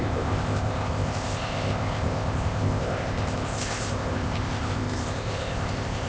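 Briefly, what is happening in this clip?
HAMM tandem road roller's diesel engine running with a steady low drone, with a few brief scrapes of rakes dragged over fresh asphalt.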